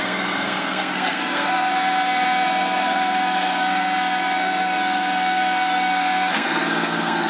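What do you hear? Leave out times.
John Deere 5055 tractor's diesel engine running under heavy load as it pulls a loaded sugarcane trolley, hard enough to lift the front wheels off the ground.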